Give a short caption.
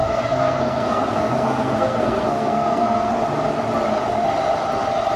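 Battery-powered Plarail toy trains running together, their small electric motors giving a steady whine over the rattle of plastic wheels on plastic track.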